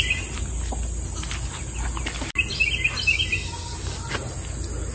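Birds chirping in two quick bursts, one right at the start and another about three seconds in, over a faint background with a few light clicks.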